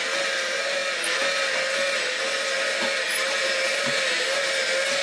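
Small electric motor and plastic gearbox of a Thinkway Toys AT-AT U-Command remote-control walker whirring as it walks, the whine wavering in a cycle that repeats about once a second. It cuts off abruptly just before the end.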